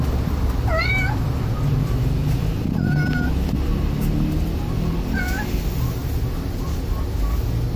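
Kitten mewing: four short, high-pitched mews about two seconds apart, over a steady low rumble.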